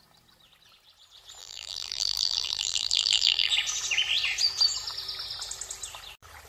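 A flock of Eurasian tree sparrows chirping, many short chirps overlapping, building up about a second in and fading near the end.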